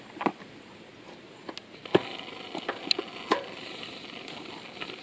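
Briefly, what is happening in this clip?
Scattered rubbing and snapping of a stiff Schwalbe Magic Mary downhill tyre as its bead is forced onto the wheel rim by hand.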